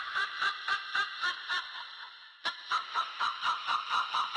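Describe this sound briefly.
High-pitched witch cackle.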